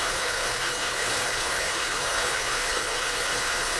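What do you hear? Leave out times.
Hot air rework station nozzle blowing hot air onto an iPhone XR logic board, heating the A12 CPU's solder so the chip can be lifted: an even, steady airy hiss with a faint constant tone under it.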